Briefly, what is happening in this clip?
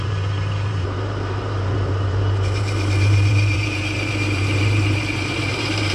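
1970s Coronet woodworking lathe running steadily with a low motor hum as an ash blank spins. A few brief scrapes come as lines are marked on the spinning wood.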